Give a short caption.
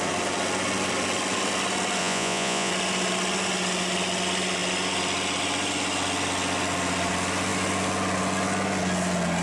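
McCormick MTX140 tractor's diesel engine running steadily under load while pulling a plough.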